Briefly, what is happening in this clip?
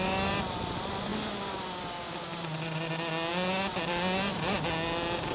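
Racing kart's two-stroke engine heard onboard at full racing pace. Its pitch climbs in steps as it accelerates along the straights and falls away as it slows for the corners, several times over.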